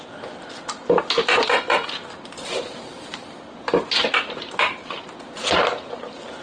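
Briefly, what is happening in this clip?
A spoon scooping sticky, gelatin-soaked birdseed out of a plastic bowl and dropping it into a seed-cylinder mould: scraping, crunching seed and light clinks in several short bursts with quiet gaps between.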